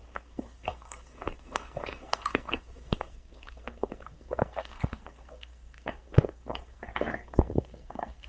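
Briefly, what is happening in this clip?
Iced coffee being drunk from a glass mug close to the microphone: sips and swallows, with many short clicks of ice cubes and glass.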